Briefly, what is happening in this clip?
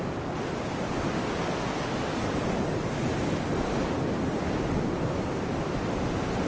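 Steady roar of surf breaking and washing up the beach.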